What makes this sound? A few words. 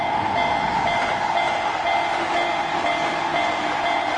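railroad crossing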